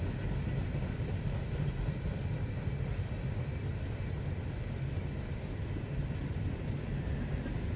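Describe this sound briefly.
Empty open-top coal hopper cars of a freight train rolling past on steel wheels: a steady, continuous low rumble of wheels on rail.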